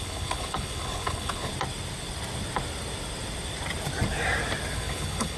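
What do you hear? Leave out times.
Scattered light clicks and taps of a flathead screwdriver working the hose clamps on a plastic engine air intake tube.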